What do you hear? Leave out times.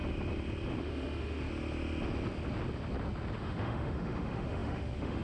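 Motorcycle engine running at a steady cruising speed, largely buried under heavy wind buffeting on the microphone.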